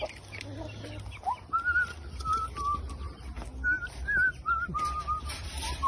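A bird giving a run of short, wavering, whistle-like chirps, about a dozen in a row, starting about one and a half seconds in.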